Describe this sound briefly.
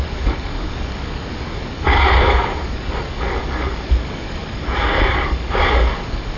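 Wind on the camera's microphone.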